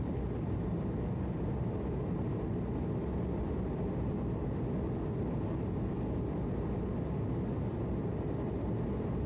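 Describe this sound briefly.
Steady cabin noise of an Airbus A220-300 in flight, heard from a window seat beside the engine. It is the low rumble of the Pratt & Whitney PW1500G geared turbofan and the rush of air, with a faint steady high whine over it.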